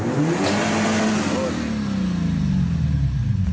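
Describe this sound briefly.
2013 Lexus IS-F's 5.0-litre V8 accelerating hard, its pitch climbing and dropping back through several gear changes.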